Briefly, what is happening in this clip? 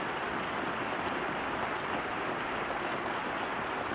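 A large audience applauding: dense, even clapping that holds steady throughout.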